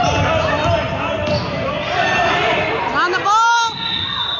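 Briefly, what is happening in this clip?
Basketball bouncing on a hardwood gym floor during a youth game, with spectators' chatter echoing in the large hall.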